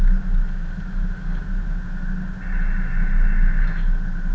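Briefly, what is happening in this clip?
Steady low rumble of a tug's diesel engines running in heavy seas, rising and falling in loudness.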